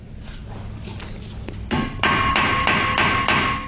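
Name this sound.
hammer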